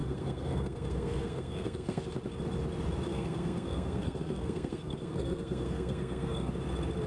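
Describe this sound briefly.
Inside a 1996 NovaBus Classic transit bus on the move: its Detroit Diesel Series 50 engine and Allison transmission drone steadily under road noise.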